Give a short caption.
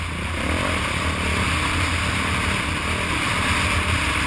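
Dirt bike engine revving on and off over a rough trail, with knocks and clatter from the bike.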